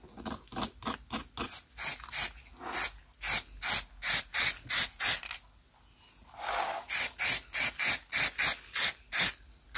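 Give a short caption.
Masking tape being pressed onto a hole punch's cast-metal base and trimmed with a small knife: irregular crackles and clicks.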